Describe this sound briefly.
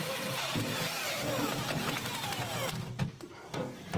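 DeWalt 20V cordless drill with a half-inch twist bit drilling through the steel wall of a tractor loader bucket, enlarging a smaller pilot hole.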